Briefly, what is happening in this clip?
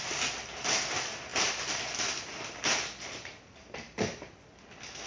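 A plastic bag rustling and crinkling in irregular bursts as it is handled and shaken out.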